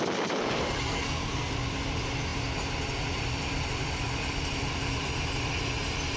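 Rushing, rattling noise of a moving goods train, heard from aboard beside the container wagons. It cuts off about half a second in to the steady low rumble and hum of a stationary Pakistan Railways diesel-electric locomotive idling.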